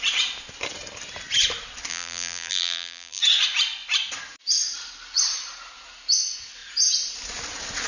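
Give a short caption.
Birds fluttering and flapping their wings in repeated irregular bursts.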